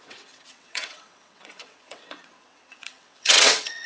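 Compact cordless drill-driver run in two short bursts near the end, driving a fastener, after a few light clicks of handling the tool and parts.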